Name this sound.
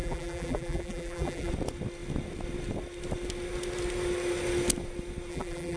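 electric motor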